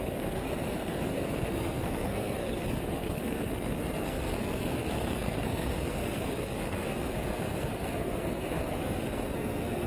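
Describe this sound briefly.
Ferrari F12berlinetta at speed on track, heard from a camera mounted outside on the car's rear deck: a loud, steady rush of wind and road noise with the car's engine running beneath it.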